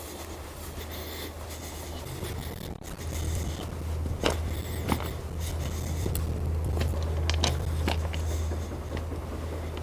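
Low, steady wind rumble on the microphone, louder from about three seconds in, with scattered soft rustles and scuffs from walking on a grassy shore path.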